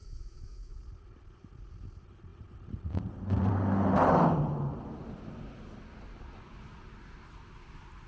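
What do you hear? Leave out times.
Street traffic.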